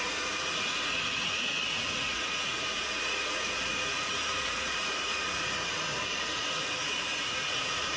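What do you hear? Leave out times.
Vacuum cleaner with a powered carpet head running steadily over carpet: a continuous high motor whine with a hiss on top, swelling slightly in level now and then as the head is worked back and forth.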